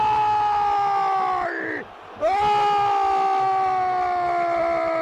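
A radio football commentator's goal cry: a long shouted "gol" held on one slowly falling note, a short breath about two seconds in, then held again.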